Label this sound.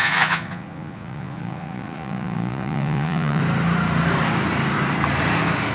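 metal parts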